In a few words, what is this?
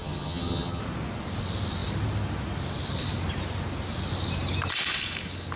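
pellet gun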